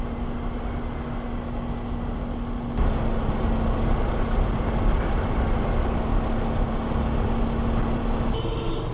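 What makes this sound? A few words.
motorcycle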